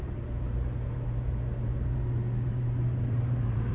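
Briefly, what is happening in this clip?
Steady low mechanical hum of a yacht's onboard systems, heard below deck, with two faint clicks.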